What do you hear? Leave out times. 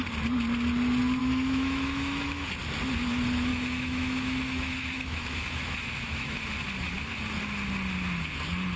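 Onboard sound of a Reynard single-seater's 3.5-litre V6 race engine, pulling up through the revs and dropping sharply at several upshifts.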